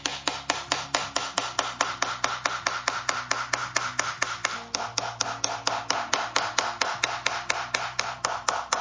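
Small hammer tapping rapidly and steadily on an old wooden board, about five strikes a second, each with a short ring.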